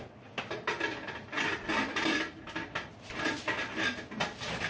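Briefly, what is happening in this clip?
Kitchen clatter.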